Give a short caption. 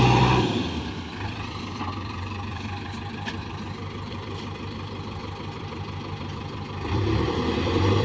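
JCB 3DX backhoe loader's diesel engine running under load as the machine works itself through and out of river water.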